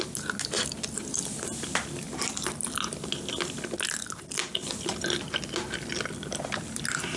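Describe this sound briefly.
A person chewing mouthfuls of rose tteokbokki, chewy rice cakes and fish cake in a creamy sauce, heard up close as irregular soft mouth clicks and smacks, with a few louder smacks.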